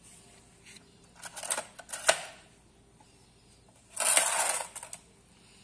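A few small knocks and rattles with one sharp click about two seconds in, then a clattering, scraping rustle lasting about a second, like small metal parts being handled.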